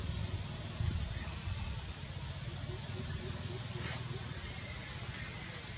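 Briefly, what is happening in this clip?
Steady chorus of insects.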